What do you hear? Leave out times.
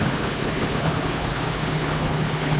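Wood-Mizer LT35 band sawmill cutting along a red oak log.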